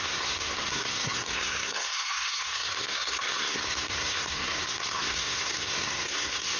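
Salmon frying in a very hot pan on a Jetboil gas stove: a steady sizzle with small scattered pops and crackles.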